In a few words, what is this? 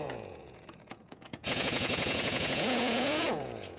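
impact wrench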